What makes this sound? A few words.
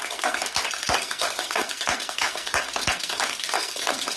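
applause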